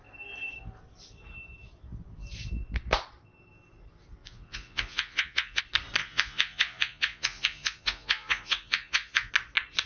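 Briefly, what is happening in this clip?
Head-tapping massage.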